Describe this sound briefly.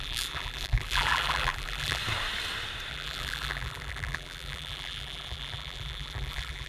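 Fire hose spraying water onto a burnt-out car's hot body.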